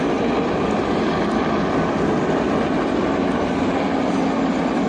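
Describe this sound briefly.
Formation of military helicopters flying past overhead: a loud, steady mix of rotor and turbine engine noise that holds without a break.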